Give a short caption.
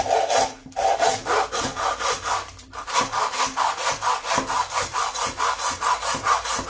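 Hand meat saw cutting through a venison backbone, quick even back-and-forth strokes of the blade rasping on bone, with two brief pauses.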